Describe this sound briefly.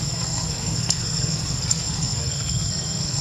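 Steady high-pitched insect chirring, crickets or cicadas, over a steady low rumble, with a few faint clicks.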